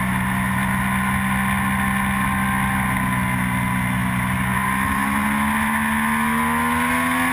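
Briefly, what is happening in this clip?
Triumph Daytona 675 three-cylinder engine running at track speed, heard from on board the bike over wind hiss.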